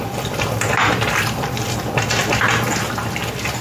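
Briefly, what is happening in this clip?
Wooden spoon stirring vegetables in broth in a stainless steel pot, knocking against the pot's side now and then.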